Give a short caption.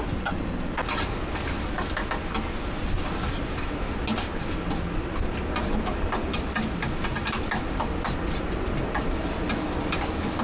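Utensil scraping and clicking irregularly against a stainless steel pan as chopped onion and garlic are stirred, over a faint sizzle of them sautéing in butter.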